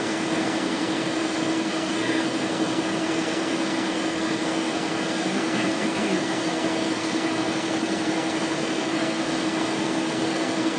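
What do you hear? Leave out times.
Steady cockpit noise of a Cessna Citation Excel jet in flight: a constant rush of air with a steady hum running through it, from the twin Pratt & Whitney PW545A turbofans and the airflow over the airframe. No change in the engine sound during the descent.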